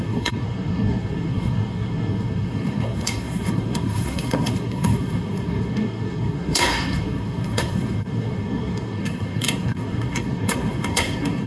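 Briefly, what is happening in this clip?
Scattered clicks and light knocks of an ASUS GTX 1650 Super graphics card being pressed into a PCIe slot and its bracket in a PC case.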